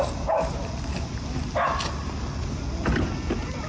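A few short, faint voice-like sounds, then about three seconds in a click and a faint steady whine as the Tesla Model 3's driver door is released and its frameless window glass motors down a little.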